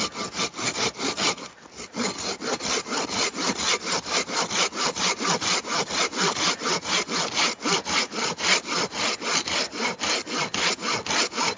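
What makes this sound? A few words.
hand saw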